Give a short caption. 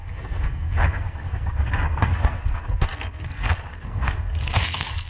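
Loud wind buffeting the microphone, a constant low rumble.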